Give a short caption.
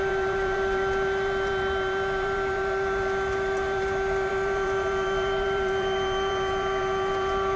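3D printer's Z-axis stepper motor lowering the build plate as the cancelled print is stopped.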